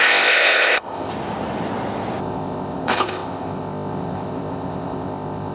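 Electric blender grinding soaked soybeans with water for soy milk, cutting off abruptly about a second in. A short knock follows about three seconds in, over a steady rushing background noise.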